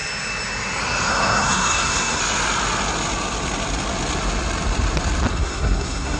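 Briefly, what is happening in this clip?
Motorlet M701C-500 centrifugal-flow turbojet running steadily, a high turbine whine over a broad jet roar.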